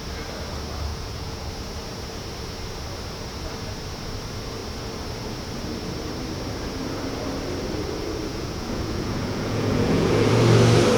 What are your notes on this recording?
"Round midnight last day of students college opening in the time of COVID19" Soundscape, Chapter CXXI of Ascolto il tuo cuore, città. I listen to your heart, city, Saturday, August 1st, 2020, four months and twenty-one days after the first soundwalk (March 10th) during the night of closure by the law of all the public places due to the epidemic of COVID19. Start at 00:28 a.m. end at 01:06 a.m. duration of recording 38’23”, The students college (Collegio Universitario Renato Einaudi) close on this day for summer vacation. Go to following similar situation, Chapter CXXII, first day of college closing.